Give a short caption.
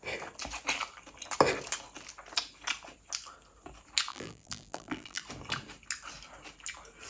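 Close-miked eating of Korean fire noodles: steady wet chewing, smacking and slurping.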